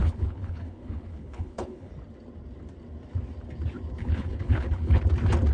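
Stainless drum of a front-loading washing machine spun by hand, whirring with a low rumble as it turns. The sound dies down for a couple of seconds, with a single click about 1.5 s in, then builds up again near the end as the drum is spun faster.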